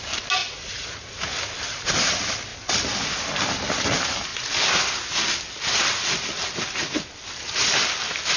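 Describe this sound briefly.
Digging around a bamboo shoot in forest soil and dry leaf litter.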